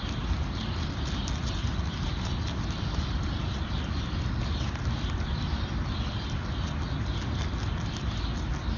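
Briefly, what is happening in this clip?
Rabbits chewing lettuce and carrots: a dense, continuous run of quick crunching clicks, over a steady low rumble.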